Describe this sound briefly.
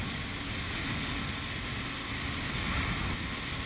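Car driving along a highway: a steady rumble of engine and road noise, with a few faint tones that slowly shift in pitch.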